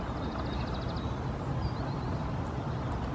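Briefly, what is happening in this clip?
Steady low rumble of distant road traffic.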